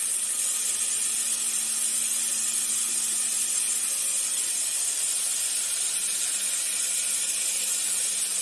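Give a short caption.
Belt grinder running steadily while a steel knife blade is ground against its abrasive belt, putting the bevel on the blade.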